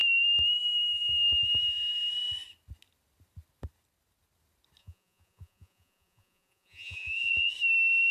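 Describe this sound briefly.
Human lip whistle, made with the tongue against the upper lip and the lower lip in front of it: two long, steady, high whistles with a breathy hiss.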